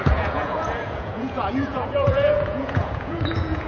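A basketball bouncing on a hardwood court a few times, with scattered voices echoing in the arena.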